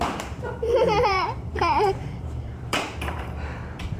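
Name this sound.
laughter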